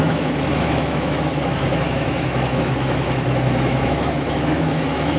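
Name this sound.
diesel engine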